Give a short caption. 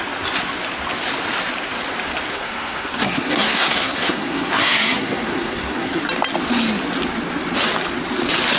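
Dry leaves rustling and crunching under bare feet, with scattered small clicks of stones and sticks.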